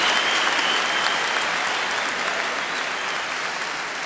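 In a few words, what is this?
applause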